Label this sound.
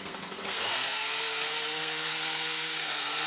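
hedge trimmer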